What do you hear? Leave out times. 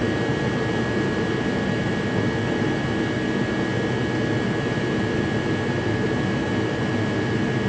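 A steady machine drone with a thin, high whine running through it, unchanging throughout.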